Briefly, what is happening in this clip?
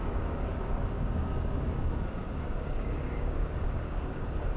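Yamaha NMAX 155 scooter's engine running as it pulls away and rides on, under steady wind and road rumble.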